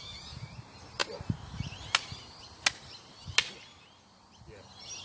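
A long wooden training stick cracking against a blocking umbrella four times in quick succession, sharp clacks roughly three-quarters of a second apart, as strikes are parried.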